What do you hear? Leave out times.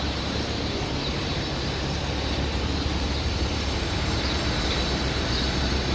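Steady outdoor rumble and hiss.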